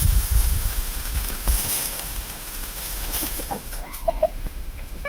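A few faint, short animal calls, clucking-like notes, about four seconds in and a rising call near the end, over a low rumble.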